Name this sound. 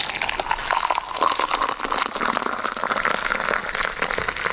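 pouring water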